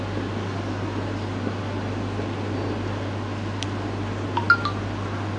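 Steady room tone with a constant low hum, and a few faint small clicks near the end.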